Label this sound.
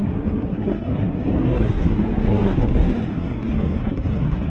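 wind noise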